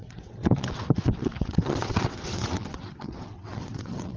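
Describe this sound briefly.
Irregular knocks, clicks and rubbing from a phone being handled close up, over a faint low hum.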